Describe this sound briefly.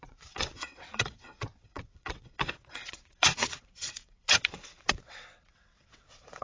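Metal digging tool striking and prying at loose rock rubble under a boulder: repeated sharp metal-on-stone hits, some ringing.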